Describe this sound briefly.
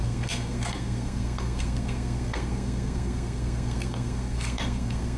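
Light, irregular metallic clicks and clinks of a timing chain and its sprockets being handled and slipped onto the cam and crank at the front of a Ford 429 big-block, over a steady low hum.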